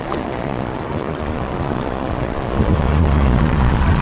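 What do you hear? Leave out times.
Shallow stream water running steadily over rocks, with wind on the microphone.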